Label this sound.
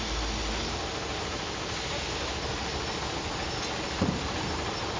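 factory machinery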